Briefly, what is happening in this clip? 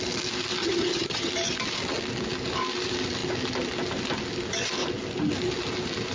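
Chowmein noodles with fried cabbage, egg and onion sizzling in a metal wok while a metal spatula stirs and tosses them, scraping across the pan.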